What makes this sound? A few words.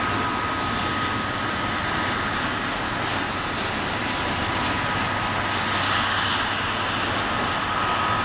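diesel locomotive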